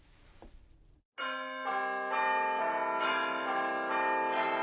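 Bell tones struck one after another, each ringing on so that they pile up into a dense chord, starting about a second in after a moment of faint hiss.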